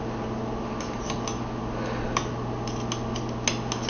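A utensil scraping mashed potatoes off a KitchenAid stand mixer's wire whip, making scattered light clicks and scrapes against the whip's wires and the stainless steel bowl, with the mixer's motor switched off. The clicks come more often near the end.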